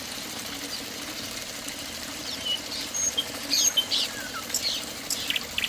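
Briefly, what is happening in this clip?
A small motor, the miniature water-pump rig's engine, running steadily with a low hum, while birds chirp and trill over it again and again.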